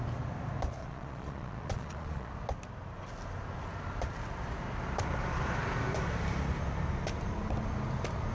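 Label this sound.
cleaver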